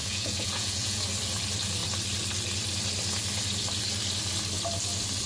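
Fish pieces frying in hot oil in a karahi, a steady sizzle, with light scrapes of a wooden spatula turning them.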